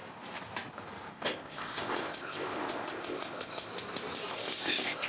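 Gas hob's electric igniter clicking rapidly, about seven clicks a second for some three seconds, ending in a short rush as the burner catches. Before it, a single knock as the pot is set on the hob.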